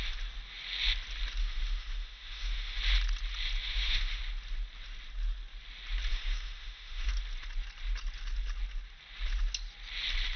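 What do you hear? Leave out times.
Wind buffeting the microphone and tyres rolling fast over dry, dusty dirt as a Santa Cruz V10 downhill mountain bike descends a trail, with a deep rumble throughout and a rushing noise that swells and fades. Frequent short clicks and knocks from the bike hitting bumps and stones.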